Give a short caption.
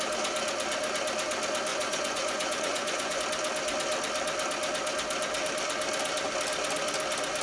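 Janome computerized sewing machine running steadily at speed, sewing an automatic one-step buttonhole with the buttonhole foot.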